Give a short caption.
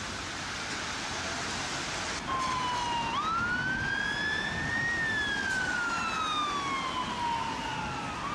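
Vehicle and road noise.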